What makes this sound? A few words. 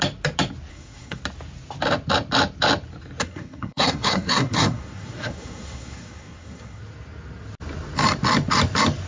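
power drill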